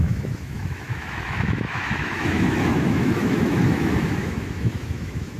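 Small sea waves breaking and washing up a pebble beach, the hiss of the surf swelling about one and a half seconds in and easing off near the end. Wind buffets the microphone throughout with a low rumble.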